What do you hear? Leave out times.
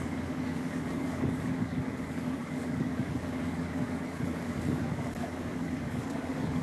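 Outdoor air-conditioner condenser units running with a steady low mechanical hum.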